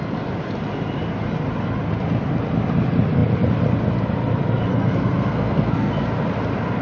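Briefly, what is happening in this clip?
A newly built ferry's hull sliding down the launching ways into the water.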